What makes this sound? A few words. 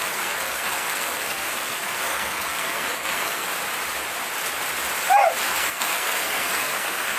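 ambient noise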